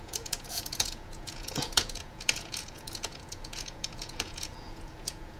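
Irregular small clicks and taps of plastic parts on an MP-10 Optimus Prime transforming figure as it is handled and pieces are pushed into place, a few per second, with one sharper click about two seconds in.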